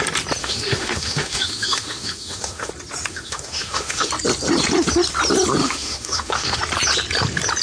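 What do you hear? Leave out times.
Several dogs eating wet rice mush together: a steady mess of lapping, chewing and wet smacking, with snuffling grunts. A few short louder noises stand out.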